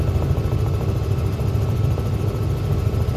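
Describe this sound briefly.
Helicopter running in flight, heard from inside the cabin: a loud, steady, deep drone of rotor and engine with a constant whine over it.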